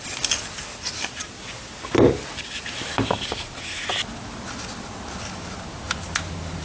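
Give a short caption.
Sharp plastic-and-metal clicks and scrapes from an old bicycle gear shifter being handled and taken apart by hand.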